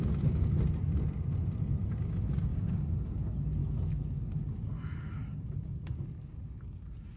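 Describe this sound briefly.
Inside a car's cabin while it drives over a rough, overgrown track surface: a steady low rumble from the car and its tyres.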